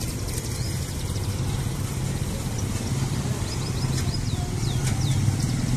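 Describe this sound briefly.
Birds chirping in several bouts.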